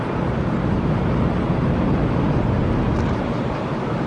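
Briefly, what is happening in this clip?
Low, steady rumble of a 1990-built Ro-Ro passenger ferry's engines as it pulls away from the quay, heard across harbour water.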